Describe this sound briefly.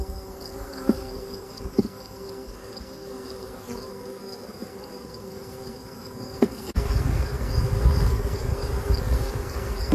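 Honeybees humming steadily around an opened hive box. A few short wooden clicks and knocks come as frames are lifted and moved in the box.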